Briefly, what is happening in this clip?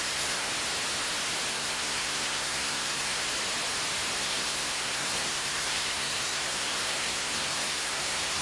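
Liquid-propellant 7-tonne-class rocket engine of the Korean launch vehicle (KARI's unit 2) firing at steady thrust in a long-duration hot-fire test: a loud, unbroken rushing hiss, strongest in the highs, that stays the same throughout.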